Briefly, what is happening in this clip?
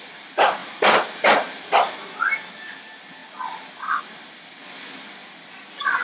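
A woman's wordless throat and mouth sounds as she downs a blueberry-ginger wellness shot and reacts to its taste.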